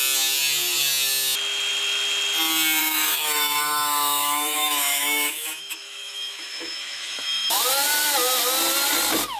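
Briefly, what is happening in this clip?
An angle grinder with a cutoff wheel cutting through the steel inner fender of a car.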